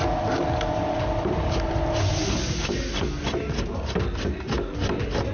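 Tool clicks, knocks and scraping on metal as the screws holding a car radiator fan motor are taken out, over a steady hum that stops about halfway through, just after a short hiss.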